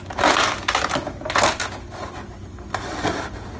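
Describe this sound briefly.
Packaging being handled during a toy unboxing: a cardboard box and a clear plastic blister tray clicking, tapping and rustling in scattered bursts with quiet gaps.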